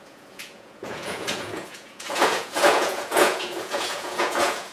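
Handling noise: a single click, then a run of rough scrapes and rustles that grows busier after about two seconds.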